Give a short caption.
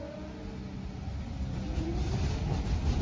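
R44 subway train pulling out of the station: a motor whine rising in pitch as it starts off.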